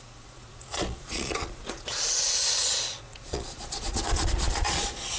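Kitchen knife cutting chicken breast on a wooden cutting board: a knock of the blade on the board about a second in, a scraping stretch as the blade saws through the meat and its tough skin, then a quick run of short cutting strokes against the board.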